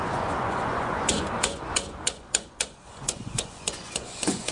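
Hammer tapping nails or staples into the wooden gable trim of a chicken coop: a run of light, sharp taps at about three a second, starting about a second in after a steady rushing noise.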